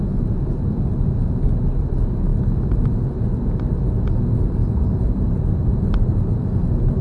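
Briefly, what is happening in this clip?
Car driving along a rural road, heard from inside the cabin: a steady low rumble of engine and tyres on asphalt. A few faint ticks come through here and there.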